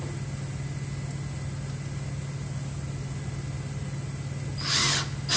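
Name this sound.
cordless drill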